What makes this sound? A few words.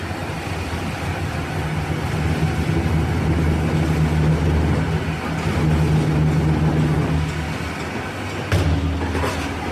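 veneer peeling machine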